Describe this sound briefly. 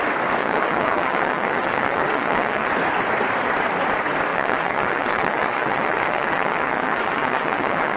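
Large crowd applauding steadily, a dense even wash of clapping.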